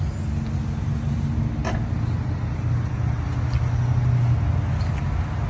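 A steady low engine rumble of a vehicle idling close by, with a faint click about one and a half seconds in.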